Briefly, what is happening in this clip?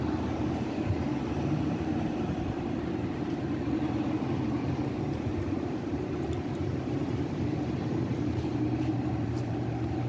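Pierce Enforcer fire engine's diesel engine idling, a steady low hum that does not change.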